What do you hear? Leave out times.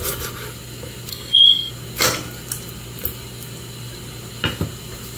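A heavy kitchen knife chopping raw poultry on a thick wooden chopping board: about a dozen sharp knocks at irregular intervals, some in quick pairs, over a steady low hum.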